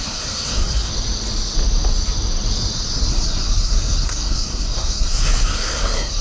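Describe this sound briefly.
Insects calling steadily from the shoreline vegetation, a continuous high-pitched chorus, with a low rumble underneath and a few sharp clicks scattered through.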